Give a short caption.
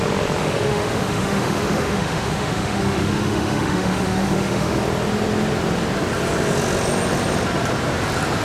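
Steady drone of a distant diesel locomotive engine as a passenger train approaches, over a constant hum of street traffic.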